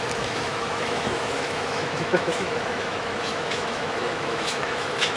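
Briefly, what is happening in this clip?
Steady outdoor background hiss with a constant mid-pitched hum and faint, indistinct voices now and then.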